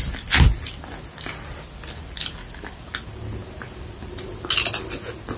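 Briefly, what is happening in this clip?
Crisp fried tortilla tostada shell crackling and crunching as it is broken by hand and chewed, in several short clusters of sharp crackles.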